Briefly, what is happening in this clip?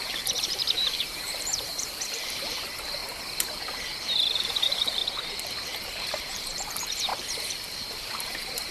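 Jungle pond ambience: a steady high-pitched insect hum.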